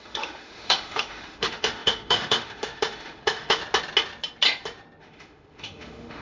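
Metal ladle clinking and knocking against the sides of an aluminium pressure cooker while stirring beef pieces in water, a quick, irregular run of sharp strikes that stops about four and a half seconds in as the ladle is lifted out.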